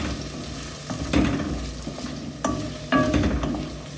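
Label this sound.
frying onions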